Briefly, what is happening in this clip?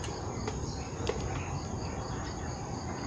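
Insects chirping in a steady, even high pulse over a faint high whine, with low background rumble and a few faint clicks.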